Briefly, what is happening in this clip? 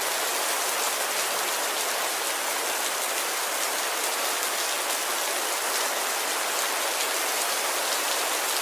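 Heavy rain falling steadily: a dense, even hiss with a fine patter of drops.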